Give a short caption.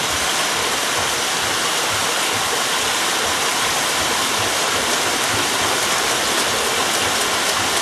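Steady rush and splash of water spilling from a wooden flume onto the buckets of a turning wooden overshot waterwheel.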